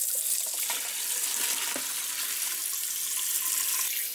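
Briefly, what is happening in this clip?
Water simmering in a stainless steel pot on the stove, with small bubbling pops and clicks over a steady hum.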